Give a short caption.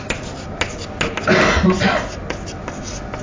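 Chalk tapping and scratching on a chalkboard as an equation is written out: a faint run of quick clicks with short pauses between strokes.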